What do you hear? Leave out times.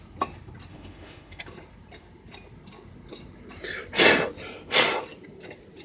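Small metallic clicks and clinks of brake caliper bracket bolts being picked up and fitted by hand.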